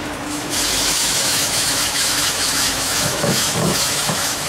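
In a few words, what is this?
pottery wheel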